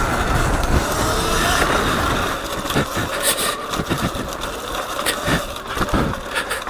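Sur Ron Light Bee X electric dirt bike ridden fast: wind rush on the mounted camera and tyre rumble over the dirt track. From about two and a half seconds in, the rumble gives way to a string of sharp knocks as the tyres roll over uneven rock.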